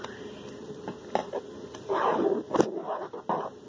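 Scraping and clicking of a utensil being worked through a lumpy cornstarch slime mixture in a plastic bowl, in short irregular strokes that grow busier about halfway through.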